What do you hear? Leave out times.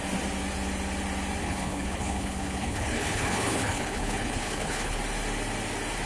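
Honda Scoopy 2013 scooter's single-cylinder engine idling steadily while warming up from a cold start, with its speed swelling a little a few times.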